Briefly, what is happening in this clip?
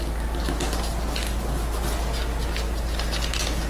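Origami paper being folded and creased by hand: scattered light crinkles, clicks and fingertip taps on the paper, over a steady low hum.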